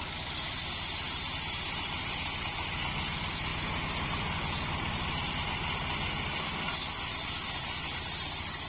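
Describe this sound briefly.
Homemade engine-driven circular sawmill running steadily while its blade rips a coconut-palm log lengthwise, a high cutting hiss over the engine's drone. The hiss shifts in pitch and strength a few times as the log is pushed through.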